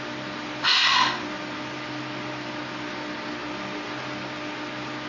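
A woman's quick, sharp in-breath close to the microphone, about half a second in, during a pause in her talk.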